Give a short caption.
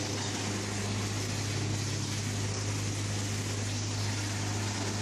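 Vibrating table of a concrete tile-making machine running, shaking filled tile moulds to settle the wet concrete: a loud, steady low hum with an even rattle over it.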